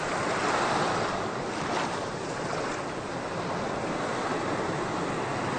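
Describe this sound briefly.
Small waves breaking and washing up on a sandy beach.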